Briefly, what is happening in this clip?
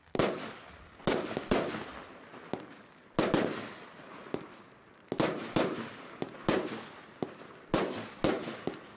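Riakeo & Röder Nishickeria 30 mm consumer firework cake firing.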